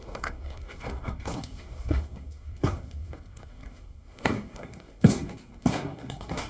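Footsteps crunching and scuffing on a gritty, debris-strewn floor in a small room, irregular, with a few sharper knocks about four and a half to five and a half seconds in.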